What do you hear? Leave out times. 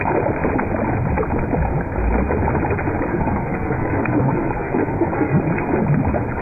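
Water spilling and dripping off the scalloped rim of a fountain's upper bowl and splashing below, a steady, even patter.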